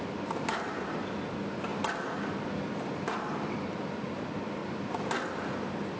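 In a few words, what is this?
squash ball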